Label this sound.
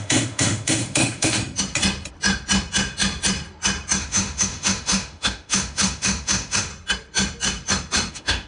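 hammer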